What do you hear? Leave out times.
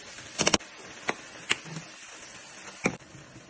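Stir-fry of noodles, vegetables and chicken sizzling faintly in a pan as a slotted spatula tosses it, with several sharp knocks of the spatula against the pan.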